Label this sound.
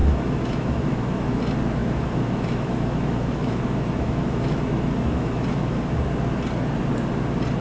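footsteps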